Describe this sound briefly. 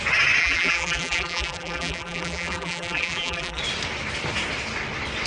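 Steady rain falling.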